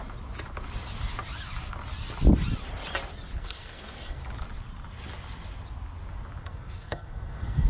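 Handling noise from a long take-apart carbon fishing pole being worked: scattered creaks, rubs and clicks, with a heavier knock about two and a half seconds in.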